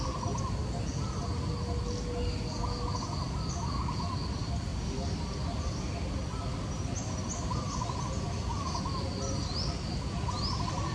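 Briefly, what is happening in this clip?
Birds chirping with repeated short calls and an insect trilling in pulses, over a steady low rumble.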